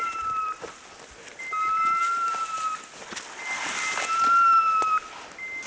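A hunting dog's beeper collar sounds its repeating two-tone point signal, a short higher beep then a longer lower tone about every two seconds, which signals that the dog is holding point. Brush rustles and twigs snap as the hunter pushes through undergrowth, loudest around the middle.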